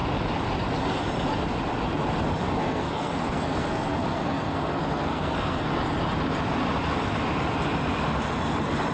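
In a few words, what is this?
model train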